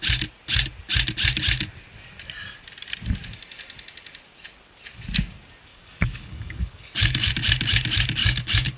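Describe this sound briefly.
M4-style airsoft rifle firing close up.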